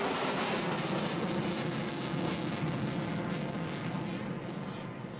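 F-14 Tomcat's twin engines in full afterburner passing by with a loud, steady rushing rumble. It comes in abruptly and fades slowly in the last couple of seconds as the highs die away and the jet moves off.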